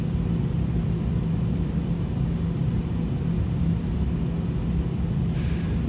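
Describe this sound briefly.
A steady low hum that stays unchanged throughout.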